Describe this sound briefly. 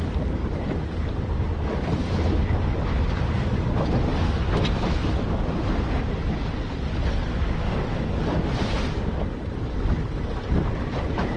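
Steady wind rushing over the microphone together with sea water washing around a small aluminium boat's hull.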